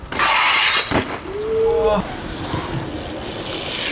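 BMX street riding: a scraping grind lasting under a second, a sharp landing smack just after, then a short shout, with rolling tyre noise after.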